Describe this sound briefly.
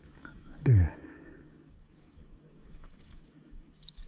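Insects by the river: a steady high-pitched drone with scattered high chirps.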